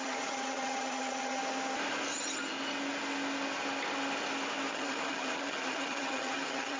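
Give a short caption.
Table saw running steadily with its blade spinning, and a few short bursts of cutting noise as a wooden block is pushed over the blade in several passes to cut a wide groove.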